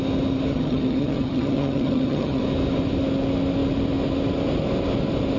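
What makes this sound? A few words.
RC plane motor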